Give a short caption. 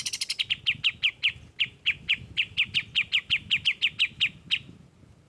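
Bulbuls singing, the kapas tembak and the cucak jenggot (grey-cheeked bulbul).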